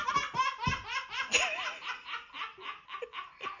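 A toddler laughing hard: a long run of quick, high-pitched bursts of laughter, several a second.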